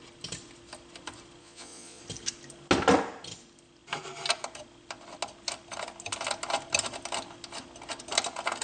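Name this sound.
hand tools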